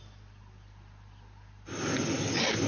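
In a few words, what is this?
birds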